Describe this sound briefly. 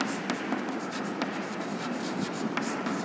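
Chalk writing on a chalkboard: irregular little taps and scratching strokes as letters are written.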